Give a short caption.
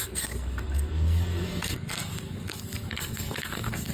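Paper crafting by hand: paper being scraped, crinkled and cut, with many irregular sharp clicks and snaps over a steady low hum.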